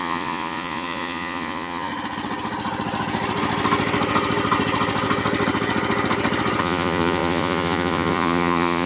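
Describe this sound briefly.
Small single-cylinder air-cooled petrol engine of a walk-behind power tiller running under load as its rotary blades churn through wet clay mud.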